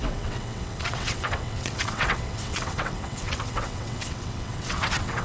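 Soft, scattered rustling of paper and Bible pages being turned, several brief rustles a second over a low steady hum.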